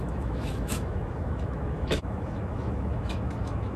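A few light clicks of a carbon fiber license plate frame being snapped onto the plate, the clearest about two seconds in, over a steady low background rumble.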